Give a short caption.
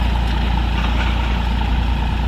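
Massey Ferguson 9500 Smart tractor's diesel engine working steadily under load, pulling a rotavator through dry soil.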